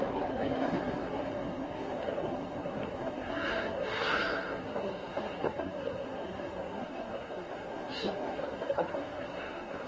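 Steady vehicle cabin rumble with a faint steady hum, heard from inside the moving vehicle. Two short hisses come about three to four seconds in, and a single sharp click comes near the end.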